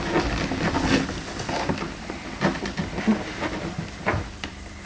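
Sixteen-day-old puppies shuffling over one another on their bedding: soft rustling with scattered small knocks and scrapes.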